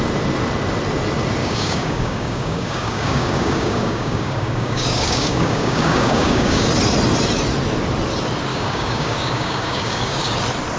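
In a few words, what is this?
waves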